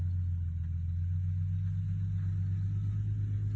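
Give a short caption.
A rock-crawling Jeep Wrangler's engine running at steady low revs as it climbs its front tyres over rock ledges.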